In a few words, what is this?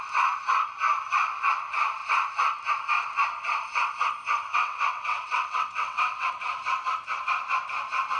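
model train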